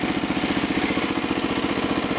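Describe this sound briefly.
Electric starter cranking a 1981 Briggs and Stratton 11 hp vertical-shaft single-cylinder engine on a cold start.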